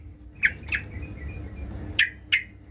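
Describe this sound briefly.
Yellow-vented bulbul calling loudly in short, bubbly chattering phrases repeated again and again, with sharp clicks between them.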